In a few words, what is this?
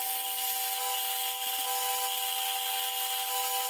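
grinder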